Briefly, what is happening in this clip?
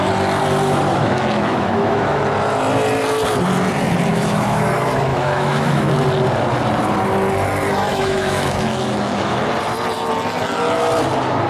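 Pro Late Model stock cars racing, several V8 engines running at once, their pitch rising and falling over and over as they accelerate and lift.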